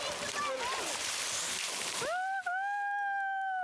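Sea water splashing and sloshing as men in waist-deep water heave one of them up onto another's shoulders for a jump. A little over two seconds in, the splashing stops and a long held shout or yell begins, breaking once briefly.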